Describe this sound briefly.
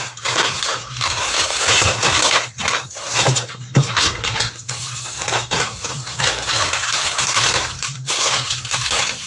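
Sheets of newspaper rustling and crinkling as they are folded and pressed by hand around a package, with frequent sharp crackles.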